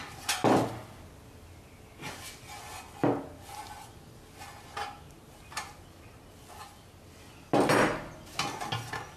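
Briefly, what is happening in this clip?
A benchtop bandsaw running and cutting thin sheet metal, a steady hum with a high hiss.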